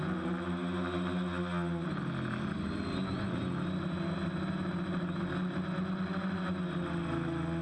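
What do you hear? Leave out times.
TBS Discovery quadcopter's electric motors and propellers whining, heard close from the onboard camera.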